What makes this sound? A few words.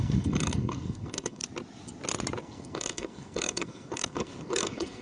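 screwdriver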